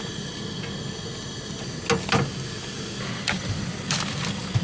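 A few sharp clicks and knocks of cookware on a camp stove, about two seconds in, again just after, and a louder one about three and a half seconds in, with fainter taps near the end, over a low steady hum.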